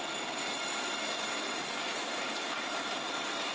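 An Alstom Citadis 302 low-floor tram running close by on street track: a steady rolling noise of steel wheels on rail, with several thin, high-pitched tones held over it.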